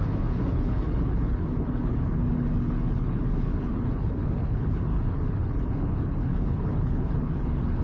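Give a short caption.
Steady driving noise from a 2024 Audi A3 Sportback 1.5 TFSI, a four-cylinder turbo petrol, on a motorway: an even low rumble of engine, tyres and wind, with a few faint ticks.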